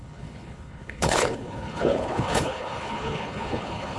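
A short loud rush of noise just over a second in, then a bus engine running steadily under a couple of light knocks.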